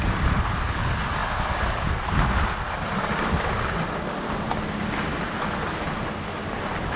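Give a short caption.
Wind buffeting the microphone of a skier moving downhill, with the hiss and scrape of skis sliding over packed snow.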